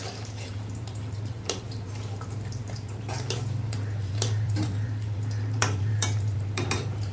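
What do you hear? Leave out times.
Thin fish curry simmering at the boil in an aluminium kadai, with a metal spoon clinking sharply against the pan several times as it is stirred. A steady low hum runs underneath.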